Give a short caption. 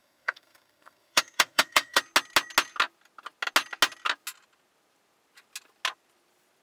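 Claw hammer tapping a steel pin into the bandsaw's upper wheel shaft hinge bracket.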